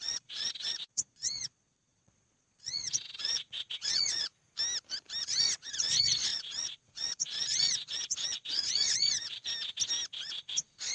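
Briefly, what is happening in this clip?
Bird-lure recording of small songbirds calling in an agitated, noisy mix, mainly olive-backed sunbird and black-naped monarch calls, meant to sound like birds caught in a trap so that wary small birds come down.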